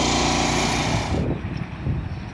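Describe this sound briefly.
A truck engine idling steadily, with a few clicks over it.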